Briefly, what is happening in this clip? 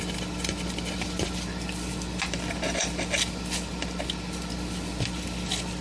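Fountain pen nib of a Noodler's Boston Safety pen scratching and tapping on paper as it draws a heavy inked outline. Faint strokes and a few light clicks.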